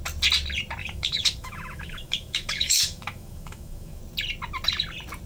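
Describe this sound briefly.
Pet budgerigars chirping and chattering: a run of short sharp chirps mixed with buzzy chatter.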